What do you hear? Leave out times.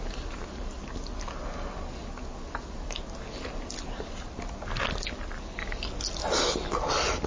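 Close-miked chewing of a hand-fed mouthful of fried tilapia and rice, with wet mouth sounds and many crisp crunches.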